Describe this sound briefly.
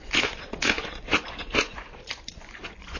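Close-miked eating of chicken curry and rice by hand: wet chewing, lip smacks and quick mouth clicks, with some crunchier bites.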